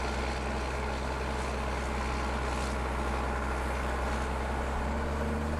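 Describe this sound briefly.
Heavy diesel tractor engines working under load as Case IH tractors push and pack corn silage on the pile.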